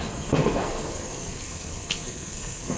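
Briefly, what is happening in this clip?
Aerial firework launched and bursting.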